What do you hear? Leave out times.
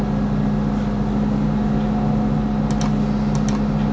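Steady low electrical hum of the recording setup.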